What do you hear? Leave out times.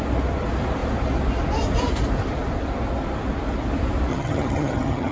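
Mercedes-Benz Citaro 2 city bus heard from inside its cabin while driving: steady engine and road rumble with a faint steady hum.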